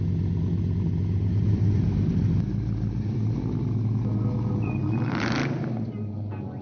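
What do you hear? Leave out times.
LS2 6.0-litre V8 swapped into a 1972 Oldsmobile 442, running at a steady idle with a regular low pulse from the exhaust.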